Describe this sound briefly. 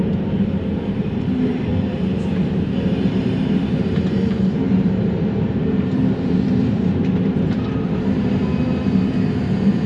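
Excavator diesel engine and hydraulics running steadily under load, heard from inside the cab, as the grapple gathers and lifts a load of brush.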